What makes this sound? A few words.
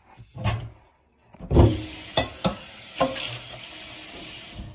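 water tap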